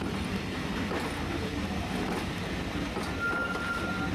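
A train of passenger coaches rolling past with a steady low rumble, the wheels clicking over rail joints about once a second. A brief high, steady squeal sounds a little past halfway.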